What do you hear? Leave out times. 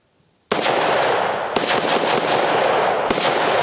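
A few light knocks and clicks as the rifle is set on the roll cage.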